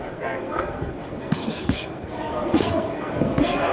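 Boxing gloves landing punches during a close exchange: several sharp smacks over the second half, over a murmur of arena crowd and voices.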